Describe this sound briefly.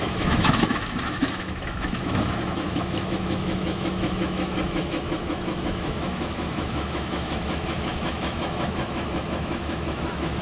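Diesel engines of a Cat 320D excavator and a dump truck running steadily at low revs.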